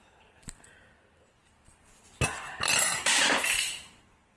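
A light clink, then loud slurping of instant noodle soup from a bowl in three quick pulls lasting about a second and a half.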